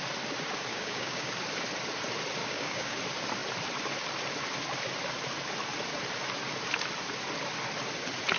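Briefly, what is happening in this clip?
Shallow rocky mountain stream splashing steadily over stones below a small cascade, with a few light clicks now and then.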